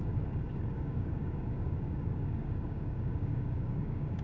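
Steady low rumble of a car's engine and road noise heard from inside the cabin as it rolls slowly forward, with one light click near the end.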